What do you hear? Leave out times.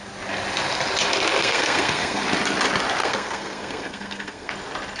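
Model LNER A4 streamlined locomotive and tender running past on model railway track.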